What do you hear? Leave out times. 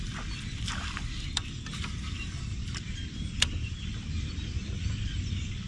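Steady low outdoor rumble with a faint hiss, broken by a few short, sharp clicks scattered through, as a bait is cast and worked from a bass boat.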